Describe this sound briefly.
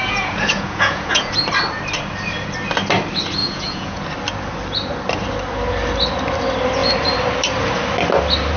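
Chickens clucking in the background, with a few sharp clicks and knocks from hand tools at the wooden workbench.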